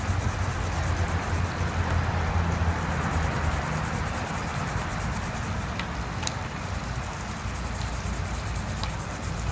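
Felt-tip mini marker rubbing back and forth on sketchbook paper while colouring in, over a low steady hum.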